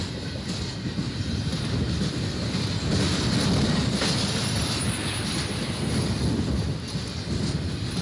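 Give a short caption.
Double-stack container train's well cars rolling past close by: a steady, loud noise of steel wheels running on the rails.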